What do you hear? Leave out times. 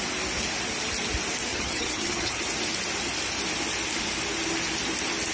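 Heavy rain falling steadily on trees and waterlogged ground, an even hiss with scattered drop ticks.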